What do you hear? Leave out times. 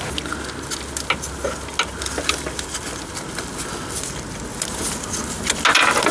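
Metal hand tools clicking and clinking against the timing-belt tensioner and engine block as the belt is tensioned with a lever and spanner.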